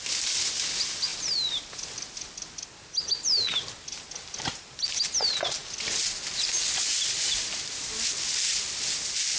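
A small bird calling: high whistles that slide quickly downward, three of them about two seconds apart, with short high chips in between. Under them, rustling and crackling of grass and brush as a moose walks through, with a sharp click about five and a half seconds in as the loudest sound.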